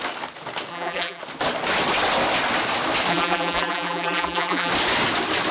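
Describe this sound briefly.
Empty plastic drink bottles crackling and crunching continuously as two young dogs wrestle and scramble on a heap of them.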